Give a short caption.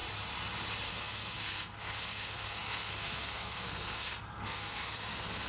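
CO2 laser cutting machine cutting 4 mm wood.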